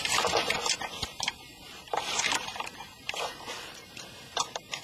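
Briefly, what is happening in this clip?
Handling sounds: foil packets crinkling and light plastic clicks and scrapes as the packets are propped up on a plastic Lego baseplate, in several short irregular bursts.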